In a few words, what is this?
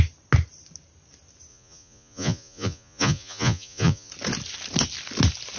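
knife chopping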